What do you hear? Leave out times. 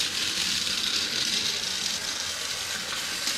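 Motorized Thomas & Friends TrackMaster toy engine running along plastic track: a steady, fairly even rattling whir with a few faint clicks.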